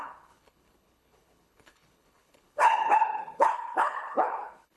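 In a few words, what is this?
dog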